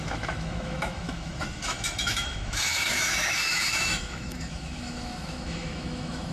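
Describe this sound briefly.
Sany crawler excavator's diesel engine running steadily while its bucket drops loads of soil and stone into a steel tipper body, the material pouring and rattling in several spells.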